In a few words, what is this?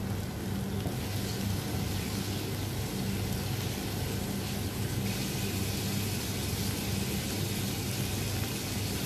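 frying food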